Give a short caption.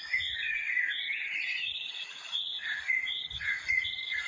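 Birds singing in woodland: several voices, one repeating a short high chirp over and over, with whistled notes below it, over a steady high hiss.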